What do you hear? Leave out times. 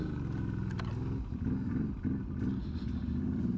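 CF Moto CForce 1000 ATV's V-twin engine running under way on a trail, its revs rising and falling with the throttle, with a few short knocks and clatter from the machine.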